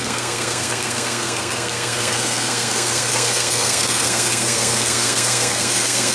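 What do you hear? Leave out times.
Superior 1/4 HP submersible thermoplastic utility pump running in shallow, shampoo-diluted bathwater, a steady motor hum under the rush of pumped water.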